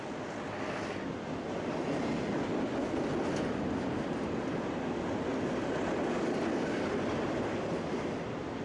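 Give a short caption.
A double-stack intermodal freight train's container cars rolling past: steady wheel-on-rail rumble with scattered clacks of the wheels over the track.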